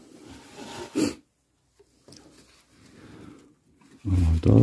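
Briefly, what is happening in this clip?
A man's low muttering and effortful grunts, in several short bursts, while hands and tools work on the engine's timing belt area. Small clicks and rustles of the belt and metal parts being handled sound between them.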